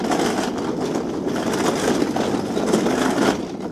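Small hard casters of a loaded wheeled dolly rolling over concrete: a continuous gritty rumble that eases off near the end.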